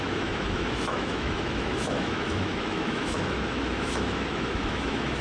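Kitchen knife cutting into a watermelon's flesh and rind, a few short crisp cuts about a second apart over a steady background hiss.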